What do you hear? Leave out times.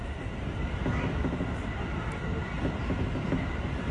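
Electric train running along the track, heard from inside the driver's cab: a steady rumble of wheels on rail.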